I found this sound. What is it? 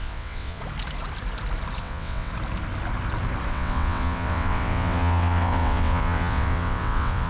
Soundscapes > Urban
250725 09h11 Albi Fountain South of Cathedral OKM1
Subject : Facing south, back to the road. Date YMD : 2025 July 25 Location : Albi 81000 Tarn Occitanie France. Soundman OKM1 Binaural in ear microphones. Weather : Light grey sky (with small pockets of light). A few breezes About 16°c Processing : Trimmed and normalised in Audacity.
in-ear-microphones, grey-sky, Tarn, Friday, fountain, City, OKM-I, in-ear, Soundman, Binaural, France, 2025, Occitanie, 81000, Tascam, Morning, July, OKM1, Albi, FR-AV2, water, field-recording